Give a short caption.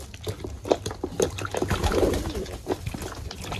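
English Modena pigeons bathing.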